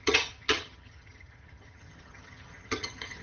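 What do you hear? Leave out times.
Metal spoon stirring chicken gizzards, liver and onions in a stainless steel pan.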